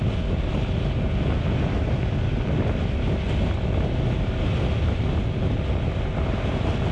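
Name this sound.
vehicle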